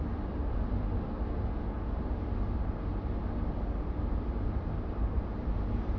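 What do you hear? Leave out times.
Powder-coating spray booth running: its air extraction and the powder spray gun's air make a steady low rumble that does not change.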